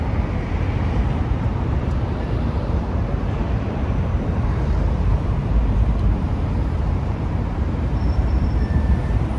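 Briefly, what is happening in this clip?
Road traffic.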